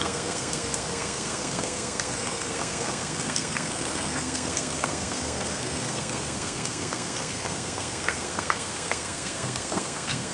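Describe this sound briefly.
A cat lapping milk from a drinking glass.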